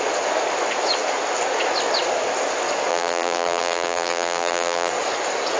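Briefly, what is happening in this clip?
Steady outdoor insect chorus of crickets.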